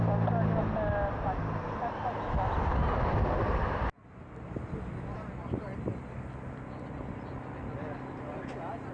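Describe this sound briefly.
Jet engines of a Boeing 747-8F freighter on approach, in a string of edited clips joined by abrupt cuts.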